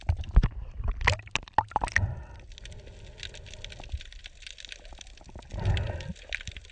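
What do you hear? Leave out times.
Underwater sound through an action camera's waterproof housing: water sloshing and gurgling with scattered sharp clicks and knocks.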